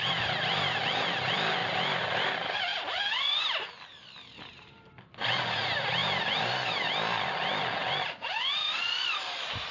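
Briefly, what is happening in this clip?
INGCO ID6808 13 mm corded electric drill running in three main bursts with short pauses between, a 10 mm twist bit cutting into steel angle. A wavering high whine rises and falls as the bit bites, from a bit that may be dull.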